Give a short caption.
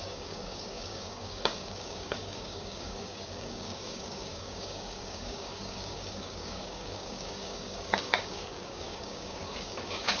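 Chicken frying in a stainless steel pot, a steady low sizzle with scattered sharp clicks.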